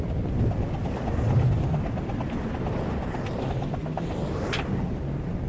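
Wood fire burning in a downdraft wood stove: a steady low rumble with scattered small crackles and one sharp pop about four and a half seconds in.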